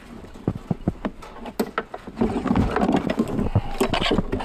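Knocks, clunks and scraping as a chainsaw is lifted and pulled out of a snowy UTV cargo bed. The clatter is sparse at first and grows busier about halfway in, with a sharp click near the end.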